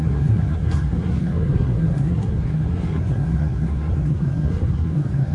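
Boeing 747-400 jetliner on the move, a loud, steady, deep rumble of engines and airframe, with a couple of faint clicks.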